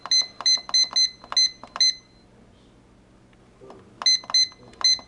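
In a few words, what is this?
pressure cooker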